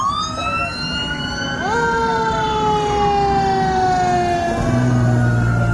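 Fire apparatus sirens wailing and yelping as the trucks pass, several tones rising and falling over one another, a sharp rise about one and a half seconds in. From about four and a half seconds in, the low drone of the passing Spartan Gladiator/E-One pumper's diesel engine joins the sirens.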